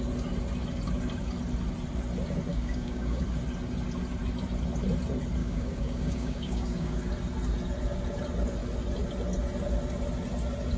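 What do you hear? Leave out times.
Aquarium filtration running: a steady flow and trickle of water, with a low steady hum underneath.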